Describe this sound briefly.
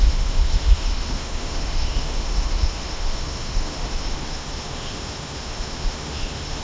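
Crickets chirping in a steady, fast pulsing trill, faint, over a low rumble.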